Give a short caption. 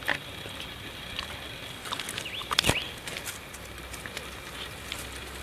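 Scattered light clicks, taps and rustles as a green bamboo cup and cut bamboo pieces are handled on dry leaves, over a faint steady outdoor hiss.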